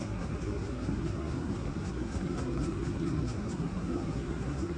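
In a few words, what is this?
pen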